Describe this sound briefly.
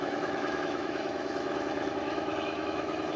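Diesel train engine running steadily.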